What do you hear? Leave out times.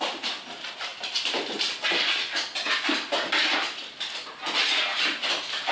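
A dog whimpering in excitement as it chases a light reflection, its claws scrabbling and clicking on a wooden floor as it runs and jumps.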